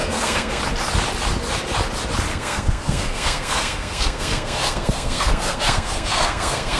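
A duster rubbing across a chalkboard, erasing chalk writing in quick, even back-and-forth strokes, several a second.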